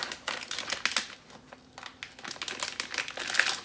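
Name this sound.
plastic packaging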